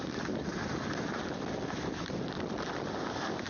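Steady wind buffeting the microphone while skiing downhill, mixed with the hiss and scrape of skis sliding over packed snow.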